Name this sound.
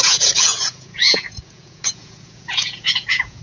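knife scraping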